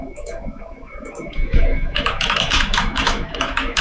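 Two faint clicks, then a fast burst of typing on a computer keyboard from about halfway through, the loudest part.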